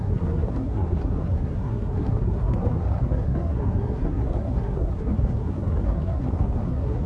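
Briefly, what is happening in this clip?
Wood log fire burning: a steady low rumble, wind-like, with faint, sparse crackles.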